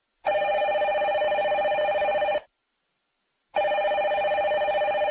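Desk telephone ringing twice, each ring an even two-tone trill about two seconds long, with a pause of about a second between them.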